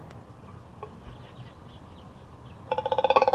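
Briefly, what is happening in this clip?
Double-crested cormorant croaking with rough, rapidly pulsed croaks.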